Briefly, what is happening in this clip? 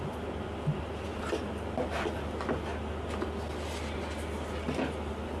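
Cardboard and paper packaging being handled and set down.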